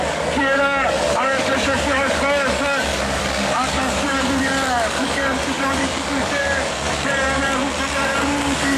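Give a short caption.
Autocross race cars' engines running on a dirt circuit, a steady engine drone under a commentator's voice over a public-address loudspeaker.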